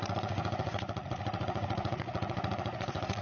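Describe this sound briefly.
Small motorcycle engines running, their pitch rising and falling as they are revved.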